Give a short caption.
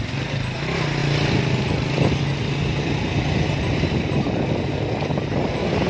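Motorcycle engine running steadily with a low hum, heard from the pillion seat while riding, under a broad rush of wind and road noise.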